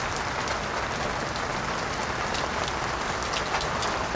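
Water pouring from a smoker's water pan through an open brass ball valve and splashing steadily onto wet ground, with rain falling around it. There is a single sharp tap near the end.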